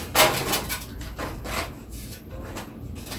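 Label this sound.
aluminium foil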